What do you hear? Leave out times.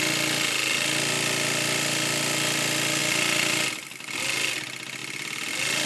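Industrial post-bed glove sewing machine running steadily as it stitches, with a constant motor hum.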